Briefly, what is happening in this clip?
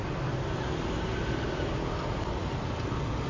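Steady street traffic and road noise heard while riding through city streets, with a strong low rumble.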